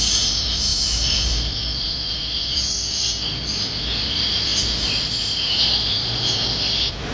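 Potato sticks deep-frying in hot oil, a steady high-pitched sizzle over a low rumble; the sizzle drops away near the end.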